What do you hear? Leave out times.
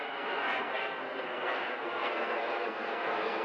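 Twin-engine jet airliner climbing out overhead after takeoff.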